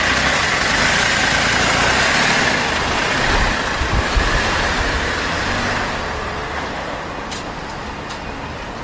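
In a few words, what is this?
truck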